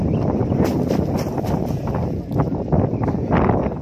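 Wind buffeting the microphone, a steady low rumble with a few short knocks.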